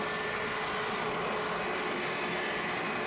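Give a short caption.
Boeing 767-300ER's twin jet engines running steadily as the airliner touches down and rolls out along the runway.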